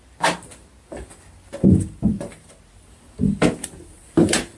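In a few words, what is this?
footsteps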